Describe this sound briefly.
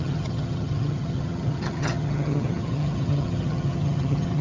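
Kia petrol car engine idling while its fuel pump fuse is being pulled to cut the fuel supply.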